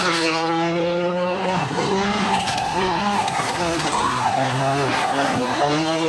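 Subaru Impreza WRC rally car's turbocharged flat-four engine under hard acceleration, pitch climbing and dropping sharply at upshifts, near the start and again about five seconds in.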